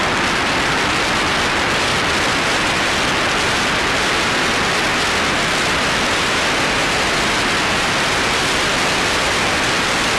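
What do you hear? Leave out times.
Steady rush of wind and tyre noise from a car driving at highway speed, heard from inside the car.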